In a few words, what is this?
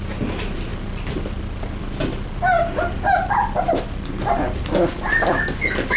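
puppy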